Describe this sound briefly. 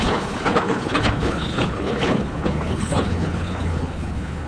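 Diesel engines of a Komatsu D58E crawler bulldozer and a dump truck running, with clattering and rumbling of rock as the truck tips its load onto the pile.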